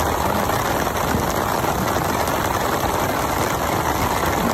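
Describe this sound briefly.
Steady hiss of rain falling, an even noise with no distinct events.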